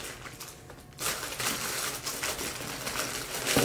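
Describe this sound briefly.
Plastic wrapping and packaging crinkling and rustling as hands rummage through a cardboard box, with small clicks and knocks of items being shifted. It swells louder a few times.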